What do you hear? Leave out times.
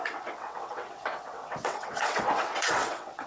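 Scattered light clicks and knocks as kittens play at plastic ball-track toys, batting the balls around the tracks.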